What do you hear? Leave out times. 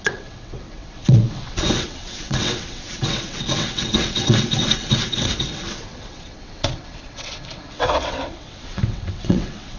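Fingers pressing and turning a piece of food in a bowl of dry breadcrumbs.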